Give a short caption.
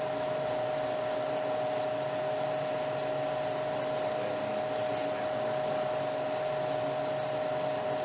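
Refrigeration training rig with clear glass tubing running: a steady mechanical hum from its fans and compressor, with a pronounced steady whine above it.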